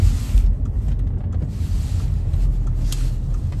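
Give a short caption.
Alfa Romeo 159 diesel on the move, heard from inside the cabin: a steady low engine and road rumble.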